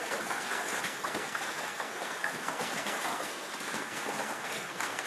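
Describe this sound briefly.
Heavy hail falling on a trampoline mat and a plastic tarp: a loud, steady, dense clatter of countless small impacts.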